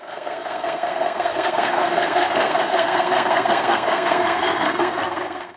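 An engine running steadily with a fast, even clatter, fading in at the start and fading out near the end.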